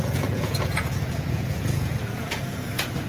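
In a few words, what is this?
hammer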